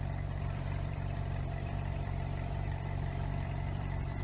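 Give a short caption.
Ferrari 458 Spider's V8 idling at the exhaust just after start-up.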